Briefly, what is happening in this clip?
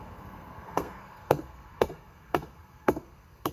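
Hatchet chopping into a fallen tree limb.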